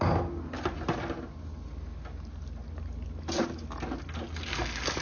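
A sharp knock, then a few light handling knocks. Near the end, wet chicken pot pie filling slides from a plastic bowl into a foil pan resting on a still-warm burner and starts to sizzle.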